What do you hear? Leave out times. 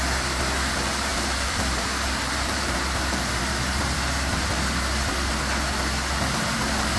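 Heavy diesel engines of a dump truck and an NF220 asphalt paver running steadily, a low, even drone, while the truck's bed tips up to pour asphalt mix into the paver's hopper.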